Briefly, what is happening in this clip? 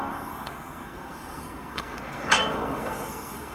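Steady outdoor background noise beside a railway line.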